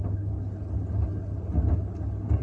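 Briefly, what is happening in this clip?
Front-loading washing machine in its wash phase, the drum turning a load of laundry through foamy water, with sloshing over a steady low hum.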